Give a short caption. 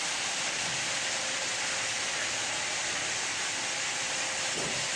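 Walk-behind power trowel running steadily as its blades work over the wet terrazzo floor, a constant even hiss-like noise.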